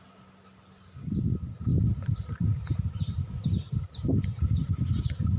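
A bird repeats short, falling chirps, about two or three a second, over an insect buzz that fades after the first second. From about a second in, a loud, uneven low rumble on the microphone covers everything else.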